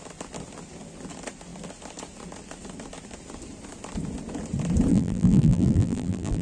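Light rain pattering steadily. About three and a half seconds in, a low rolling rumble of thunder builds and becomes loud, swelling and easing in waves.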